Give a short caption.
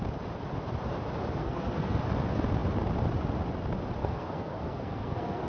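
Steady wind rush on the microphone mixed with road and engine noise from a vehicle driving at speed, rising and falling slightly as it takes the bends.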